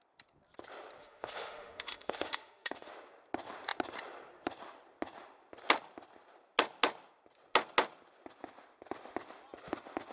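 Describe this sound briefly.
Semi-automatic AR-style rifle firing a fast string of shots, mostly in quick pairs, with short pauses between the pairs.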